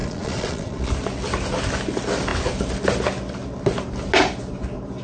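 Rustling and handling of a small cardboard box and its packaging as it is opened, with a few light knocks and clicks, the sharpest a little over four seconds in. A steady low hum runs underneath.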